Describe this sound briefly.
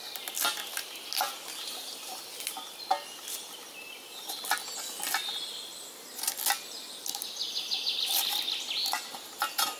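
Knife cutting carrots on a ridged grill pan: irregular sharp knocks of the blade striking the pan, with stretches of scraping as the blade shaves along the carrot.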